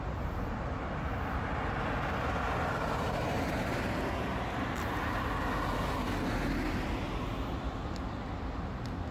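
A car driving past close by on the road, its tyre and engine noise swelling to a peak midway and then fading, over a steady low traffic rumble.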